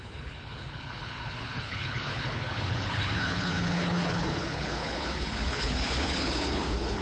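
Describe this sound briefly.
Engines of a McDonnell Douglas MD-11 trijet on landing approach passing low overhead.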